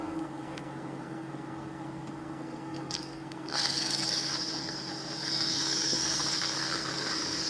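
Electric drill starting about three and a half seconds in and running with a steady high whine that wavers a little under load: a twist bit drilling out the 6 mm bolt hole in a GAZelle 4216 engine's water pump housing. Before that there is only a steady low hum.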